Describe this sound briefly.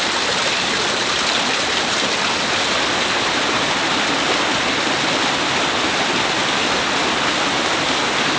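A rocky mountain stream and small waterfall rushing steadily over boulders, an even, unbroken rush of water.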